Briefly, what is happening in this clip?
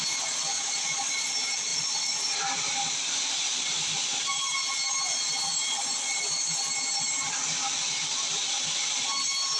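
Sawmill vertical band saw resawing a large pine timber: the blade cutting through the wood makes a steady, high hissing whine throughout.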